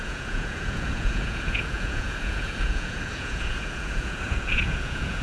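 Wind buffeting the microphone in uneven low rumbles over a steady high hiss, with a couple of faint short chirps.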